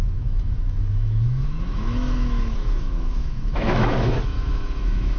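BMW E39's diesel engine heard from inside the cabin, running steadily, then revving up about one and a half seconds in and holding the higher revs. A brief loud whooshing rush about four seconds in.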